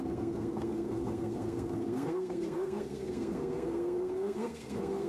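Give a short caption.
Turbocharged 20B three-rotor rotary engine of a drag-racing Mazda6 running at idle.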